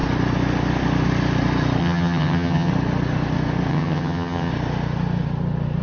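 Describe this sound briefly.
REDVERG RD-SB60/950BS-E snowblower's Briggs & Stratton engine running steadily as the machine clears snow.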